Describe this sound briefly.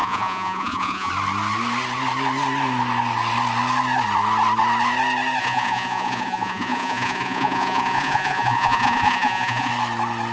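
Sport bike engine held at high revs during a rear-tire burnout, with the tire squealing steadily.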